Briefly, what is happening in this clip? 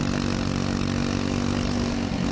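Briggs & Stratton LO206 single-cylinder four-stroke kart engine running at race pace, heard from on board.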